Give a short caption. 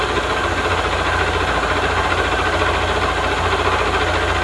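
Vertical knee milling machine running with its cutter taking a heavier cut, about 23 thousandths deep, off a low-carbon steel block: a steady mix of motor hum and cutting noise.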